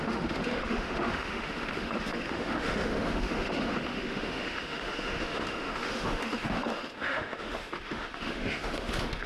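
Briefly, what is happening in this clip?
Mountain bike riding down a rocky dirt trail: tyres rolling over stones and gravel, with frequent clicks and rattles from the bike over the bumps.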